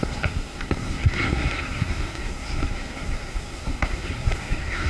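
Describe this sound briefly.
Footsteps on a brick and concrete path strewn with dry leaves, irregular and unhurried.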